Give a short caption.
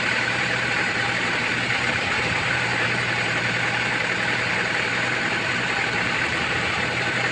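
Vertical band sawmill running, its band blade cutting through trembesi (rain tree) hardwood: a steady machine whine over the hiss of the cut.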